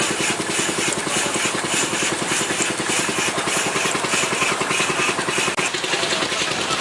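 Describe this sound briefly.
Portable steam engine running at a steady speed, with a fast, even beat.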